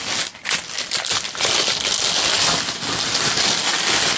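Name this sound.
plastic packaging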